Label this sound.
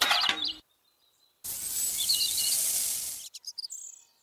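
toy pieces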